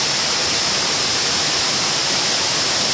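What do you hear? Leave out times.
General Electric J79 axial-flow turbojet running steadily on a test stand: a loud, even rush of jet noise with a strong high hiss, holding steady with no change in power. The enclosed test cell surrounds the sound.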